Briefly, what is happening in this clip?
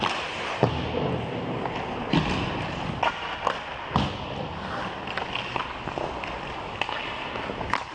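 Ice skate blades scraping and gliding over rink ice, with repeated sharp clicks of a hockey stick blade handling a puck.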